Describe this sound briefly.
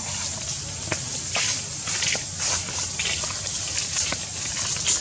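Outdoor ambience: a steady low rumble with scattered light crackles and snaps, like dry leaves and twigs being stepped on or brushed through.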